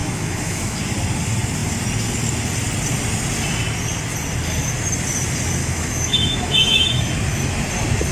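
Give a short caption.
Steady road traffic noise: a low, even rumble of passing vehicles.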